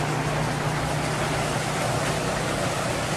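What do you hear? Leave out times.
Steady, even rushing noise with no distinct knocks, splashes or voices.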